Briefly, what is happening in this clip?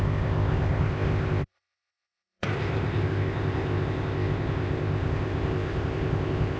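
Car driving at a steady pace: road and engine noise with a steady low hum.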